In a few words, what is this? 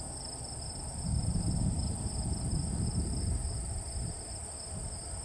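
insects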